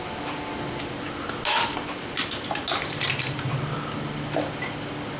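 Finger taps and flicks on a plastic water bottle of supercooled water, meant to set off freezing: one sharp tap about one and a half seconds in, then a handful of lighter taps.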